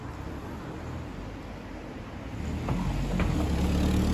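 A car driving slowly past at close range. Its low engine rumble grows louder from about halfway through and is loudest near the end.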